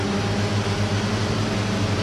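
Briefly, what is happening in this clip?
Self-propelled forage harvester running at full load while chopping sorghum silage: a steady, heavy engine hum with a constant low tone under a wide noise of cutting and blowing crop.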